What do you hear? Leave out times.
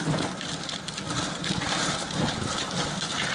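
A wheeled gas grill clattering and rattling as it is pushed along a wet asphalt road, mixed with walking footsteps.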